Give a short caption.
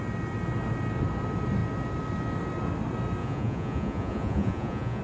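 NJ Transit multilevel passenger cars rolling past with a steady rumble and a faint high squeal from the wheels.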